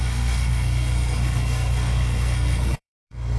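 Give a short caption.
Ferry's engine running with a steady low drone, heard from the open deck.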